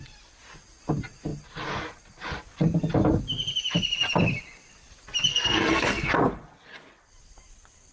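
Irregular knocks and heavy thuds of work on wooden posts, loudest in two stretches in the middle, with a high, slightly falling trilled call twice. The work stops about two-thirds of the way through.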